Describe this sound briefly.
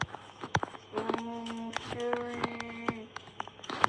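Dogs' claws clicking and scrabbling on a wooden deck as two small terriers play. Whine-like vocal sounds come in as well.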